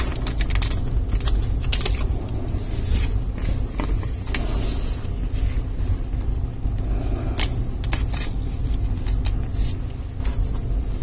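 Handling of a foil trading card and a clear plastic card sleeve: the card being worked into the sleeve, with scattered small clicks and taps on the table and brief soft plastic rustles.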